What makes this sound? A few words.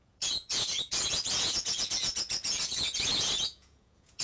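lovebird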